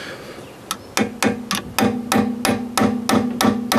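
Hammer blows on a steel punch driving out the rear brake caliper's pad-retaining wedge, starting about a second in and going on at a steady three or so strikes a second, each with a metallic ring. The wedge is stuck hard, which he puts down to it probably being held in with rust.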